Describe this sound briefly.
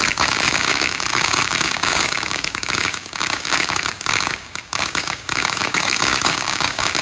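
Fireworks crackling.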